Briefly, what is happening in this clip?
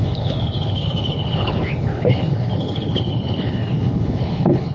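Small fibreglass boat being poled with a bamboo pole through shallow, weedy marsh water: the pole and hull knock irregularly.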